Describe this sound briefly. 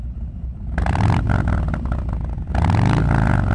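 Harley-Davidson Low Rider ST's Milwaukee-Eight 117 V-twin breathing through a Zard full racing exhaust system.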